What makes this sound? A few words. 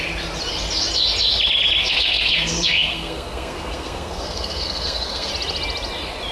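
birds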